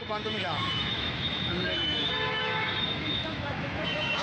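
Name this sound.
car horn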